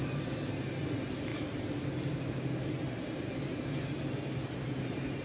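Shopping cart wheels rolling over a store floor with a steady rattling rumble; the cart's wheels are worn, their rubber coming off.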